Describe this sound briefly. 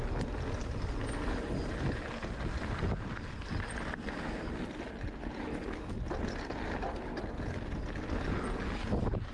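Enduro mountain bike ridden down a dirt trail: heavy wind buffeting the camera microphone over steady tyre rumble, with scattered sharp clicks and knocks as the bike runs over rough ground.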